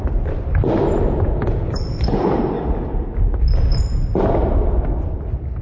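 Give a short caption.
Soft tennis rally in a large echoing gymnasium.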